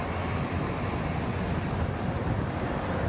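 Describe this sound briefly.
Steady engine and road noise inside a moving vehicle's cabin at highway speed, a constant low hum with a few faint steady tones.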